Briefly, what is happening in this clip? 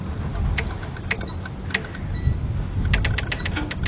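A Heard 28's bowsprit tackle clicking and knocking as its line is worked hand over hand to lower the bowsprit.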